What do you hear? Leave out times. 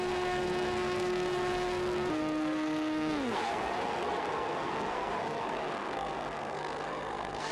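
Loud steady rush of airflow on the onboard microphone of an electric RC plane in flight.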